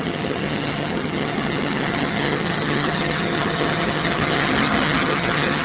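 Electric inflation blower running, a steady rushing whir with a faint thin whine on top.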